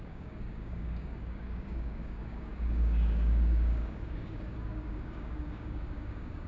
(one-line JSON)
{"title": "Zhongshan N. Rd., Taipei City - on the road", "date": "2014-02-08 15:04:00", "description": "walking on the road, Environmental sounds, Traffic Sound, Motorcycle Sound, Pedestrians on the road, Binaural recordings, Zoom H4n+ Soundman OKM II", "latitude": "25.06", "longitude": "121.52", "timezone": "Asia/Taipei"}